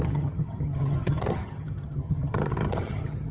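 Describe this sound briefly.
Fireworks display.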